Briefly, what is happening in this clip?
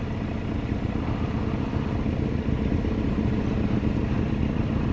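Triumph Tiger Explorer 1200 motorcycle's three-cylinder engine running steadily on the ride.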